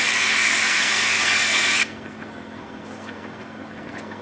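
Airbrush spraying weathering paint: a steady hiss of air that cuts off sharply about two seconds in, leaving a faint steady hum.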